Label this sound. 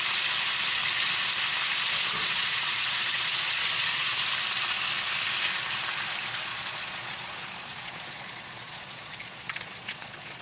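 frying pan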